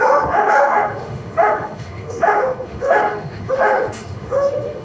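A dog barking over and over, about seven barks evenly spaced roughly three-quarters of a second apart.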